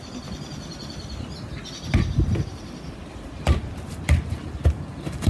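A soccer ball being juggled, kicked up repeatedly off a bare foot and knee: five sharp thuds about every half second, starting about one and a half seconds in.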